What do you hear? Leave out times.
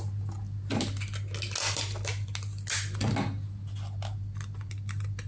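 Tape being cut and pressed down to hold metal cutting dies in place on cardstock.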